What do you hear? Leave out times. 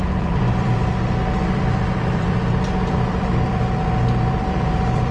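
The yacht's inboard engine running steadily under way, a constant low drone with a regular throb and a thin steady whine above it, heard from inside the cabin below deck.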